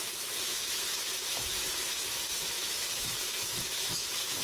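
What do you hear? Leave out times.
Ground beef patties sizzling steadily as they brown in the stainless steel inner pot of an Instant Pot on sauté. A few short scrapes and taps come from a plastic spatula as the patties are turned.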